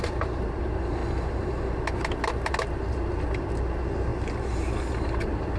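Sharp light clicks and taps of a plastic fork and a plastic cup being handled while eating, a quick cluster right at the start and several more about one and a half seconds in, over a steady low hum inside the car.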